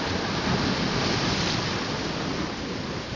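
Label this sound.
sea waves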